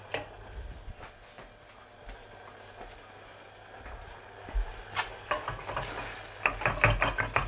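A spoon stirring thick cranberry sauce in a stainless steel saucepan, clinking and scraping against the pan. There are a few taps near the start, then a quick run of clinks, several a second, over the second half.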